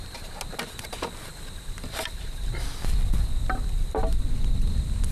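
Steady high-pitched insect chorus, with a few sharp clicks scattered through it. From about halfway, a louder low rumble comes in.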